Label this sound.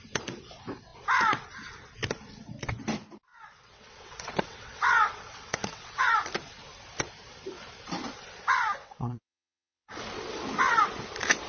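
crow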